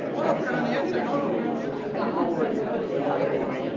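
Indistinct chatter: several people talking at once, with no single voice clear.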